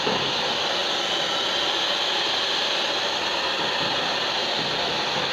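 Handheld hair dryer blowing steadily, used as a blower to heat a vinyl sticker's adhesive.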